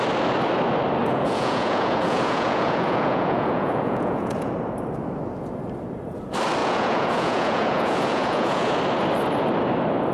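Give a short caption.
Pistol shots, .45 ACP.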